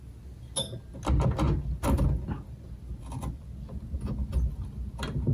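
A handful of light clicks and knocks of screwdriver tips and the metal retaining clip against the finned aluminium CPU heat sink of a Power Mac G4 Quicksilver, as the heat sink is pried and worked loose from its processor card.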